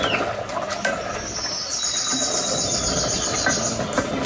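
A wooden ladle stirring food in a clay pot, giving a few sharp clicks, loudest just after the start and about three and a half seconds in. An insect trills high and fast for about two seconds in the middle.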